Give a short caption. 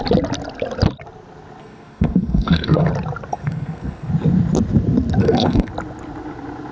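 Sea water splashing and gurgling around a camera dipped under the surface from the side of a boat.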